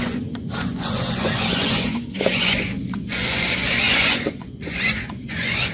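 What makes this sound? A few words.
RC truck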